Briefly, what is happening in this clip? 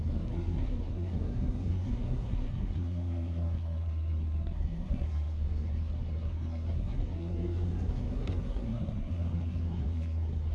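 Honda K20 inline-four in an EG Civic under way.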